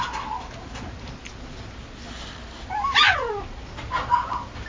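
Mame shiba puppy giving short, high whining yips, with one louder yelp about three seconds in that falls sharply in pitch.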